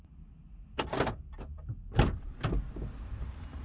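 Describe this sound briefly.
Car doors being handled: several sharp clunks over a low steady rumble.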